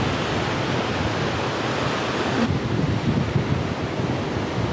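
Ocean surf breaking and washing up the shore: a steady rushing noise that turns a little duller about two and a half seconds in.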